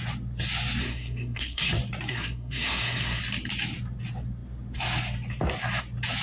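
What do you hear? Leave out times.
A spatula scraping and stirring thick cookie dough around a plastic mixing bowl, in irregular strokes with a few light knocks against the bowl. A steady low hum runs underneath.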